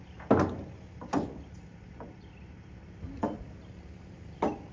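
Ratchet tie-down strap being worked over a car's wheel on a flatbed trailer: five sharp metal clacks, about one a second.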